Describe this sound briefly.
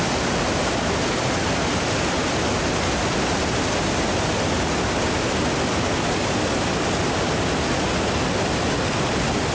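Steady rushing of a mountain creek's white water cascading over boulders, an even wash of noise that holds unchanged throughout.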